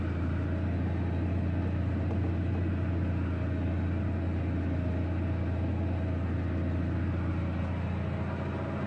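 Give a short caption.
Belarus MTZ 1221.5 tractor's diesel engine running steadily under load while pulling a subsoiler through the field, heard from inside the cab.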